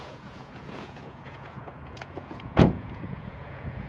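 A car door shutting with one loud slam about three-quarters of the way through, after a few small clicks and handling noises.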